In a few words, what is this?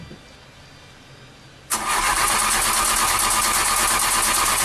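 car starter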